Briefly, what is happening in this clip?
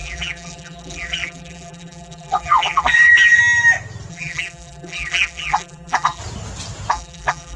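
A small motorcycle engine runs as the bike rides over grass, its pitch rising and falling.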